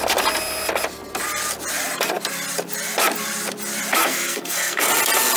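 Computer printer printing out a page: a rapid run of irregular mechanical clicks, with a few louder strokes, that stops abruptly at the end.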